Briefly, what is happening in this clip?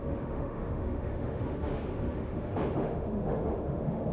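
Metro train running.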